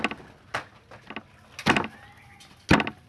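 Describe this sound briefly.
Cleaver chopping a roasted chicken on a wooden chopping board.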